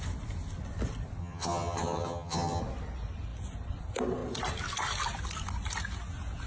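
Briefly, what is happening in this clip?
Bath water splashing and sloshing in a sink as hands lather and scrub a small wet monkey.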